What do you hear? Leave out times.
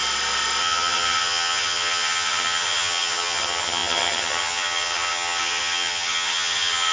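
E-flite SR120 micro RC helicopter flying indoors: a steady high electric-motor whine with rotor buzz, its pitch wavering slightly as the throttle and tail rotor are worked.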